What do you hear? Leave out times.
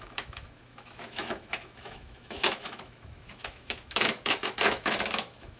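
Cardboard advent-calendar compartment being opened and its contents handled: scattered clicks and crinkles.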